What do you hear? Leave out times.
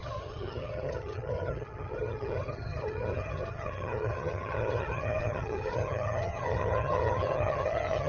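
Electric motor and geared drivetrain of an RC4WD Trail Finder 2 scale crawler whining, the pitch wavering up and down as the throttle is worked.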